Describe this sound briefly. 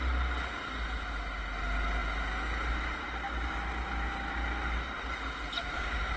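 Go-kart engine running at speed, heard from an onboard camera on the kart, its pitch rising and falling as the kart brakes and accelerates through corners, over a steady low rumble.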